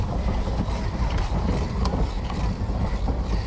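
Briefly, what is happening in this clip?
Pedal boat's foot-driven paddle wheel and drive running, a steady churning with a light mechanical rattle, mixed with wind on the microphone.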